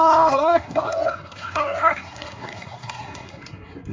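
Loud shouting voices: a drawn-out yell that falls in pitch at its end in the first second, then two shorter calls. After that the level drops to quieter background noise with scattered faint clicks.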